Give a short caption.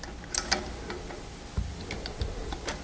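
Scattered small metal clicks and clinks of a bearing lock nut and tab lock washer being fitted on a hammer mill rotor shaft and turned with a hook spanner wrench.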